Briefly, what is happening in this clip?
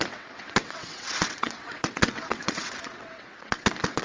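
Fireworks going off all around.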